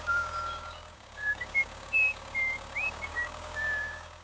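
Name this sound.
cow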